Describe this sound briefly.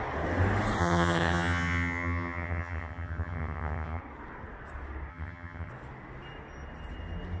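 Road traffic on a town-centre street: cars running past in a steady rumble.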